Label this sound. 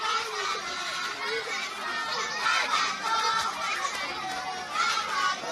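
children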